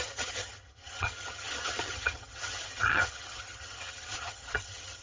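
Thin plastic grocery bags rustling and crinkling as they are handled and twisted closed, with a few sharp knocks; the loudest is a heavier thump about three seconds in.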